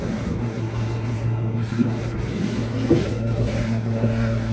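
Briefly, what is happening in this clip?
A cloth rag rubbing and wiping hard wax oil over a wooden drawer front in short scuffing strokes, over a steady low hum.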